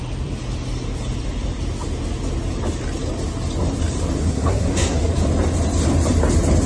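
Providence & Worcester diesel locomotives approaching and passing underneath, their engines' low rumble growing steadily louder as they draw near.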